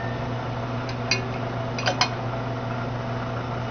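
Copper wire coil being lowered into a glass beaker of liquid, with a few faint light clicks of the wire against the glass about a second and two seconds in, over a steady low hum. This is the start of the silver cementation on copper.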